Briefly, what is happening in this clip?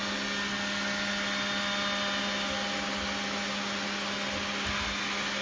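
Stick vacuum cleaner running steadily, a constant motor whine with hissing suction.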